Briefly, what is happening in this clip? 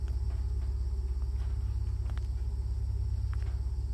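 A low, steady rumble with a fast flutter in its loudness, under a faint, steady high chirring like crickets.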